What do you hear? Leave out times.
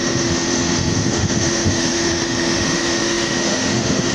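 Yamaha RX-King two-stroke single-cylinder motorcycles running at road speed in a group, a steady engine drone that rises and falls in pitch now and then.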